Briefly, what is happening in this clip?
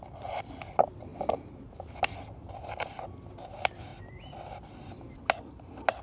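Camp cooking handling: scattered light clicks and taps.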